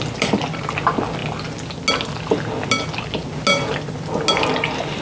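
Chopsticks stirring raw chicken in an egg and soy sauce marinade in a ceramic bowl, with several sharp clinks as the chopsticks strike the bowl, each ringing briefly.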